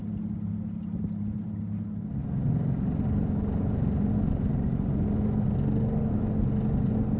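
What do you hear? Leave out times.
Boat motor running steadily with a low, even hum.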